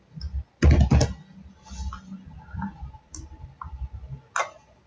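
Computer keyboard typing and mouse clicks: a quick run of keystrokes about a second in, then a few single clicks.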